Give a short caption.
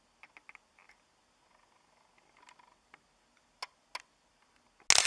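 Camera handling noise: scattered faint clicks and taps.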